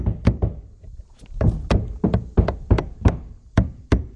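Claw hammer knocking plastic locking clips onto the seam of a plastic rainwater tank: a quick run of sharp knocks, about three a second, with a short pause about a second in. Each strike drives a clip home to clamp the two tank halves together.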